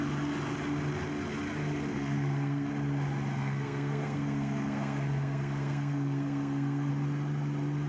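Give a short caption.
Lifted mud truck's engine running hard at steady revs while churning through a mud pit, its pitch holding nearly constant.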